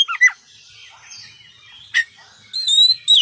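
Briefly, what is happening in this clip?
Oriental magpie-robin (kacer) singing.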